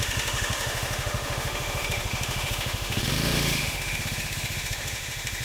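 A small engine running at a steady idle, a rapid, even putter, with a short louder surge a little past halfway.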